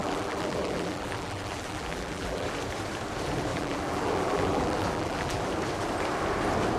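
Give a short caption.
Steady rain with light city traffic on wet roads.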